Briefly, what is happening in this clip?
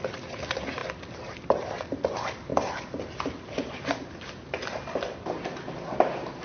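Oatmeal pancake batter being stirred by hand in a stainless steel mixing bowl: a utensil scraping through the thick mix, with irregular sharp knocks against the metal.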